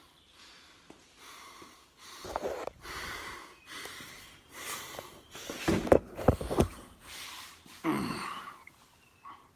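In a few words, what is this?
breathing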